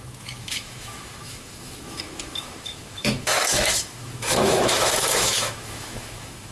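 Handling noises: a few light clicks, then two short bursts of rubbing and scraping about a second apart, the second one longer.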